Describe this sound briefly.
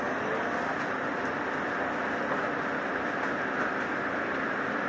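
Electric commuter train coming to a stop at a station.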